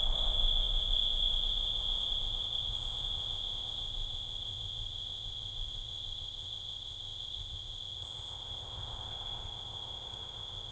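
Crickets trilling in one steady, unbroken high-pitched tone, with two brief higher chirps about three and eight seconds in, over a low background rumble.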